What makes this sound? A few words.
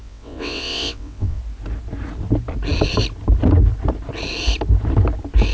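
owlet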